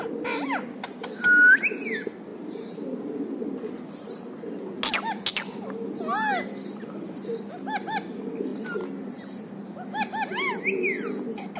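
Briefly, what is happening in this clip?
Several caged rose-ringed parakeets (Indian ringnecks) calling: a busy run of short chirps and squawks that bend up and down in pitch, mixed with bits of speech-like mimicked talk.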